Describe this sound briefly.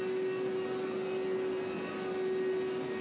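Hoover SteamVac Wide Path carpet cleaner running, its motor giving a loud, steady whine with an even rushing noise beneath.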